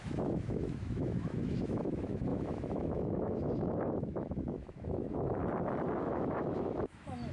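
Wind buffeting the camera microphone: a dense, low rumble that surges and eases unevenly, breaking off sharply near the end.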